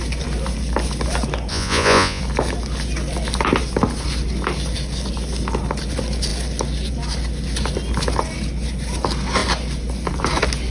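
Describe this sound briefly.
Gloved hands crushing and crumbling dry, chalky paste balls made of Ajax cleanser powder with Pine-Sol and Palmolive: irregular crunches and crackles as the lumps break up and the crumbled powder is raked through.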